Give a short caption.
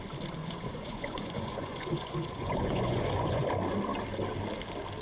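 A scuba diver's regulator breathing, heard underwater through the camera housing.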